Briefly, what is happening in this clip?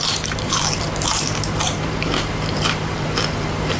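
A person crunching through the hard shell of a deep-fried insect.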